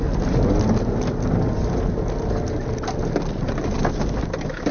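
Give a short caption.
Mitsubishi Mirage engine revving up and easing off as the car is thrown around a grass course, heard from inside the cabin. Under it is a constant crackling rush of tyres and grit on the car.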